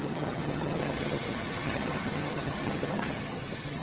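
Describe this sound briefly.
Passenger train coaches rolling over rails, a steady rumble with clickety-clack from the wheels and several thin, high wheel squeals as the train runs over pointwork into a station, heard from the moving coach.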